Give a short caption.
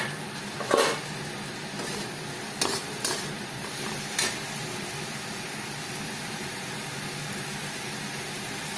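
A steel spatula stirs fried potato pieces through tomato masala frying in oil in a steel kadai, over a steady sizzle.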